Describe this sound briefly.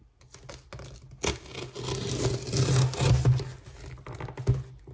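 Unboxing sounds from a cardboard box wrapped in clear plastic: the plastic crinkling under the hands, a utility knife slitting the wrapping and tape, and the cardboard flaps scraping open. Irregular sharp clicks and taps come between longer stretches of rustling.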